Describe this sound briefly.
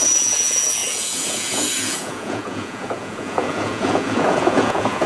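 The Great Southern passenger train passes close by, its NR class diesel-electric locomotives leading a long line of stainless-steel carriages. The wheels clatter over the rail joints.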